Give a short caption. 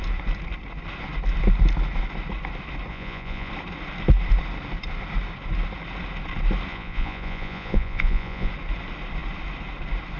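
Mountain bike riding fast down a gravel trail: tyres rolling over loose stones, with irregular thumps and clicks as the bike rattles over bumps, and wind buffeting the microphone.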